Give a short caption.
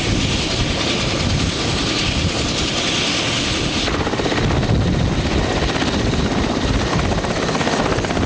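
Mi-8-family military helicopter running on the ground with its main rotor turning: a loud, steady din of its twin turboshaft engines and rotor.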